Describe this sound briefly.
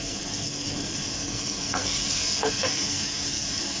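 Chopped tomato and onion sizzling in oil in a nonstick frying pan, with a few short clicks and scrapes of a wooden spoon against the pan.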